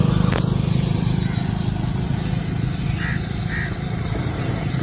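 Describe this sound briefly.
A motor vehicle driving past.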